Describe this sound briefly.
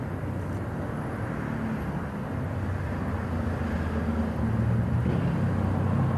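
Steady low rumble of distant engines that swells and fades slowly.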